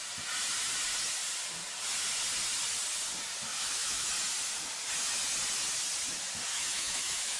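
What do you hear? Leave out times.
Steam locomotive (LMS Ivatt Class 4 2-6-0) working under power.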